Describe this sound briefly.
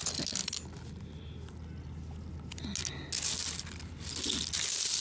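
Broken seashells and beach pebbles crunching and clattering as a hand digs through them close to the microphone.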